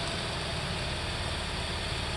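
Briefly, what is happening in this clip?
A car's engine at low speed.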